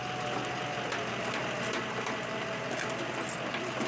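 Flatbed tow truck's winch dragging a crashed car up the steel bed by a chain: a steady mechanical hum and whine, with scattered sharp clicks and cracks as the chain and the broken bodywork scrape and shift.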